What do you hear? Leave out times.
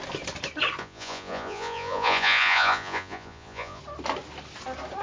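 Chickens clucking and calling, short calls throughout.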